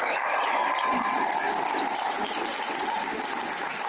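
Audience applauding and cheering, a dense patter of claps with voices calling out, slowly easing off.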